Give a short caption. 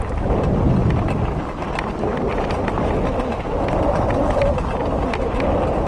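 Mountain bike rolling over loose gravel: tyres crunching, with scattered small clicks and rattles.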